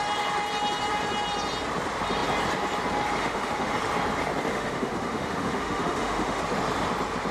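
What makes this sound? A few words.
passing train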